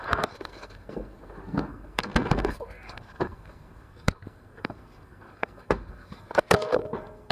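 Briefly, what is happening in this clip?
Handling noise as a small camera is picked up and repositioned: irregular clicks, knocks and rubbing from fingers on the camera body and microphone.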